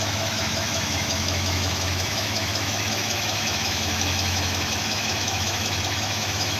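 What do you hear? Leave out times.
The engine of a 1957 Chevrolet Bel Air, freshly completed with all its accessories, idling steadily with an even low rumble.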